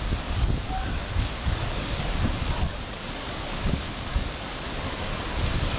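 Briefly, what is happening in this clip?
Tall waterfall plunging into a pool: a loud, steady rush of falling water.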